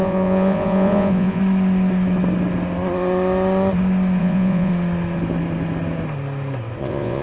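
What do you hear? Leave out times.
Kawasaki Z900 inline-four engine through a LeoVince LV10 Carbon slip-on exhaust, accelerating through the gears: the note climbs and drops sharply at each upshift.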